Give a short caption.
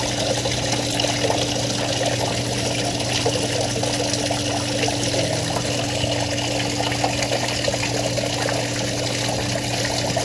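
Steady trickling, water-like noise with a low, constant hum underneath, unchanging throughout.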